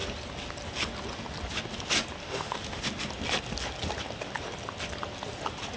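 Two dogs licking and chewing chopped vegetables off a paper plate: an irregular run of clicks and smacks from tongues and mouths, several a second.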